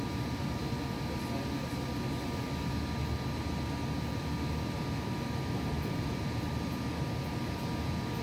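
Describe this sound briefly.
Hudson-Bergen Light Rail car running between stations, heard from inside: a steady rumble of the wheels on the track with a constant high hum from the car's equipment.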